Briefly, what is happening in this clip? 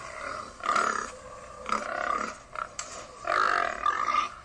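Pigs grunting: a string of short, irregular calls, several of them louder than the rest.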